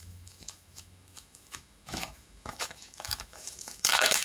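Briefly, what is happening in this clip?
Thin plastic bags of clay crinkling and crackling as they are squeezed and torn open by hand, with a few short, loud rips.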